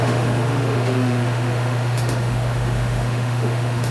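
A few faint computer mouse clicks, two close together about two seconds in and another near the end, over a steady low hum.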